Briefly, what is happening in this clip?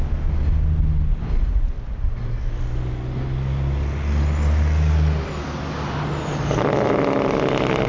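Diesel engines of semi tractor-trailers running as several trucks in turn pull out and accelerate past, with the engine sound swelling and fading as each goes by.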